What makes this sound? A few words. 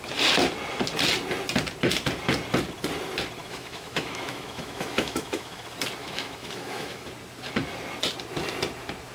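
cornflakes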